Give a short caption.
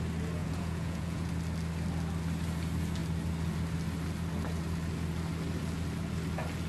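Fish sizzling on a hot grill tray: a continuous hiss with a few faint crackles, under a loud, steady, low mechanical hum that dominates.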